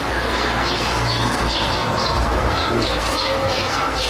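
Small birds chirping in a quick, steady series of short high notes, with a few thin whistles, over a low steady rumble.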